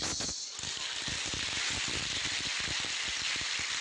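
Audience applauding: a dense, irregular clatter of many hands clapping that starts within the first second and goes on steadily.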